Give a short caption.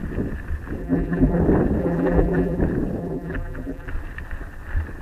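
Mountain bike riding fast down a dirt singletrack: a steady rolling rumble of knobbly tyres on the dirt, with scattered clicks and rattles from the bike jolting over bumps.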